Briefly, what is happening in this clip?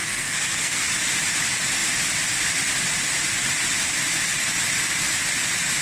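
Bigăr waterfall's many thin streams of water falling off a moss-covered rock into the pool below, a steady splashing hiss.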